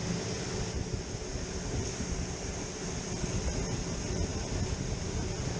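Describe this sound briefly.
Motorlet M-701 turbojet of an L-29 Delfín heard from inside the cockpit: a steady high whine over a low rumble.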